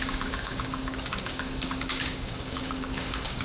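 Typing on a computer keyboard: quick, irregular runs of key clicks with brief gaps between them.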